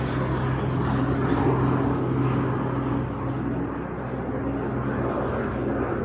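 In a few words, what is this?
ambient noise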